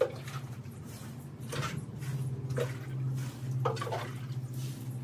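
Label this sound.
bucket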